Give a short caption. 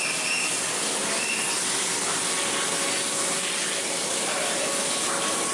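Steady rushing of running water, with faint voices over it.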